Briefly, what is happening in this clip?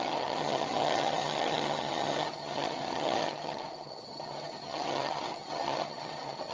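Handheld gas torch flame hissing steadily, wavering a little in loudness, as it heats a crimped battery-cable lug in a vise until the flux bubbles and the solder can flow.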